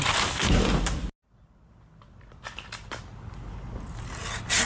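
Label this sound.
hand saw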